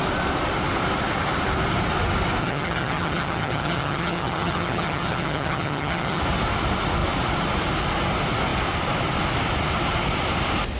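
Loud, steady roar of Niagara Falls' falling water, heaviest in the low end. It drops away abruptly just before the end.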